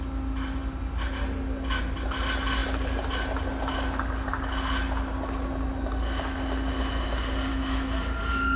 Quai du Platier, Paimpol, France - Passage écluse de Paimpol
Passage de l'écluse de Paimpol à bord d'un voilier, entrée au port. Enregistré avec un couple ORTF de Sennehiser MKH40 et une Sound Devices Mixpre3.